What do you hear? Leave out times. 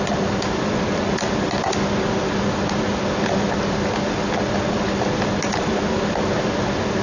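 Lock pick working the pins of a brass Baldwin pin-tumbler lock cylinder under a tension wrench: irregular sharp clicks of pins and pick, about fifteen.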